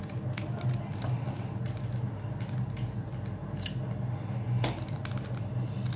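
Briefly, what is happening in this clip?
A hex screwdriver turns small screws into the pull-starter housing of a 2.5cc model nitro engine, giving scattered sharp metal clicks and taps over a steady low hum.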